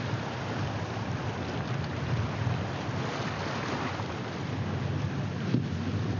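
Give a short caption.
Outboard-powered bowrider (Starcraft SVX 191, single Yamaha 115) running through rough inlet chop, its engine droning under the steady rush and splash of breaking waves and spray, with wind buffeting the microphone.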